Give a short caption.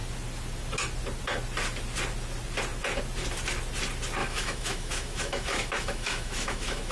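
Irregular small clicks and ticks of a screw and nut being worked out of the top of a marker board's frame, coming in loose clusters.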